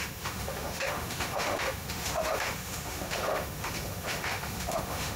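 A large hand-operated seagull puppet being swung and flapped about: faint, irregular clicks, taps and rustles from its rods, handle triggers and fabric wings.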